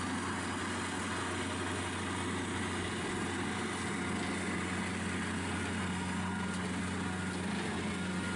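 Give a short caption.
Kubota B2910 compact tractor's three-cylinder diesel engine running as the tractor drives.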